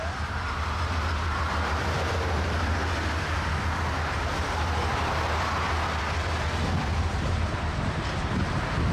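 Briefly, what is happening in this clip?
Loaded freight hopper cars rolling across a steel girder bridge with a steady low rumble, mixed with the hiss of highway traffic passing beneath.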